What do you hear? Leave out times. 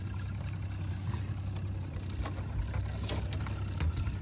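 A fishing boat's engine running steadily at low speed, a constant low hum.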